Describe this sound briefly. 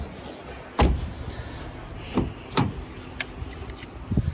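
Car doors being handled on a Skoda Octavia.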